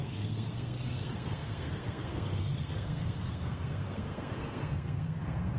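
Steady low drone of a rigid-hull inflatable boat's engine heard from aboard while under way, with water rushing along the hull and wind buffeting the microphone.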